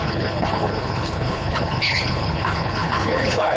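Outdoor tennis court ambience: a steady low hum with faint voices and a few faint knocks.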